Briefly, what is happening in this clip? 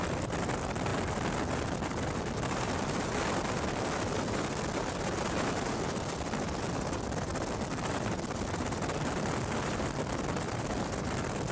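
Steady road and wind noise of a car driving at speed, with wind buffeting the microphone.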